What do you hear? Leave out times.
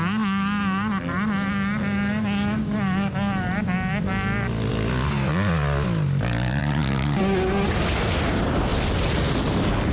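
Several motocross bikes racing on a dirt track, their engines revving up and down through the gears, with the pitches of several bikes overlapping.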